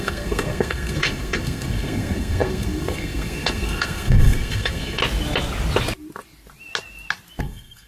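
A spoon scraping and tapping against the inside of a metal bowl as thick, sticky batter is scraped out into a cast iron bread pan: irregular sharp clicks and taps, with a heavier knock about four seconds in.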